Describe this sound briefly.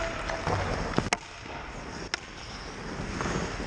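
Ice hockey play close to the net: skates scraping the ice.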